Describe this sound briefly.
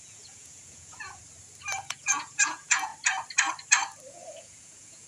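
Turkey hen calling.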